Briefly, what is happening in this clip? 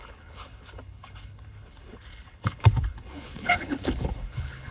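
Indistinct low voices with a few sharp knocks and thumps.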